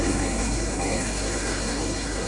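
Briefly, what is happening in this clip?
Corrima single-group espresso machine's pump running with a steady low hum during an espresso extraction.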